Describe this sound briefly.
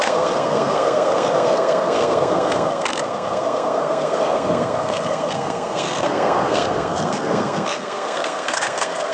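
Skateboard wheels rolling loudly over rough, cracked concrete, a steady grinding rumble that swells and eases as riders push and coast, with a few sharp clacks of boards hitting the ground.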